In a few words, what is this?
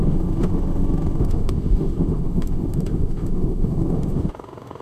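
cat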